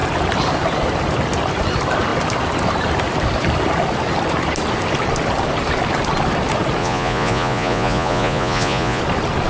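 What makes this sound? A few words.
river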